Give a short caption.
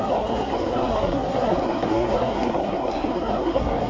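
Steady rush of wind on the camera and wheels rolling over asphalt as an unpowered speed trike runs downhill at race speed. It is a loud, even noise with no engine note.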